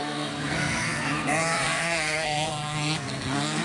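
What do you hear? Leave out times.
Small 50cc two-stroke youth motocross bikes, among them a KTM 50 SX, racing up the dirt track.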